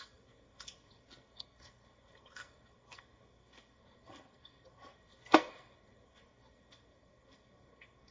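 Scattered light clicks of raw oyster shells being handled on a platter, with one sharp shell-on-shell click about five seconds in.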